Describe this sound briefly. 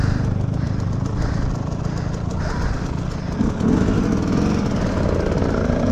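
Two-stroke KTM 250 EXC dirt bike engine running under the rider while it is ridden slowly.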